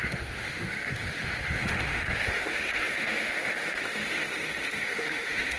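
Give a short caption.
Bicycle rolling along a trail.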